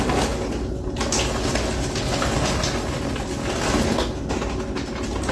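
Plastic bag of frozen peas crinkling and rustling as the peas are shaken out of it into a pot of soup, with scattered sharp crackles.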